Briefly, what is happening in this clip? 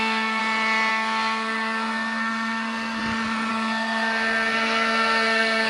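Petrol-engined radio-controlled scale Robinson R22 helicopter in flight: a steady, high engine buzz with its rotor noise, swelling and fading as the model moves about and climbs away.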